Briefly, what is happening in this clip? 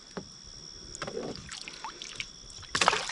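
Water and hull sounds from a fishing kayak.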